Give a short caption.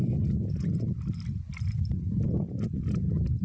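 Wind rumbling on the microphone, with a few sharp cracks standing out from it.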